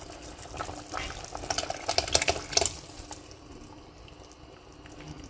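Cornflour slurry poured from a cup into a pot of simmering vegetable soup: faint trickling and small splashes over the soup's quiet bubbling.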